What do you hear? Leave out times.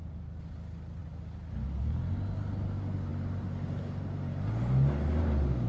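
Toyota Hilux 4x4's engine working at low revs as it crawls up a rutted dirt climb.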